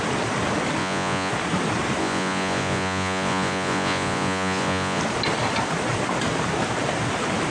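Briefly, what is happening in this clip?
Shallow forest stream running over rocks, a steady rush of water.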